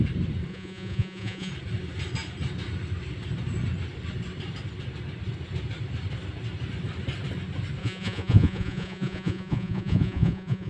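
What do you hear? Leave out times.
Freight train rolling past on the adjacent track: a steady rumble of wagons with wheels clattering over the rail joints.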